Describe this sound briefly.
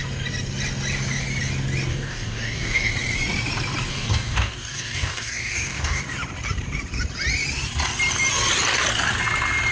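Tamiya Grasshopper RC buggy's Mabuchi RS380 electric motor and gearbox whining, the pitch rising and falling again and again as it speeds up and slows down around the dirt track, with scattered sharp knocks.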